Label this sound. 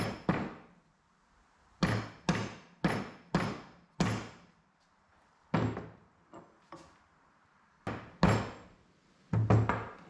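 mallet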